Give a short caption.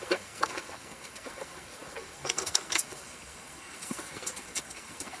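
Small metal lathe's motor running steadily.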